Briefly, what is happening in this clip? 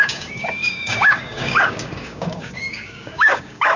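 Young Australian Shepherd barking repeatedly at cattle, about ten sharp barks at uneven intervals.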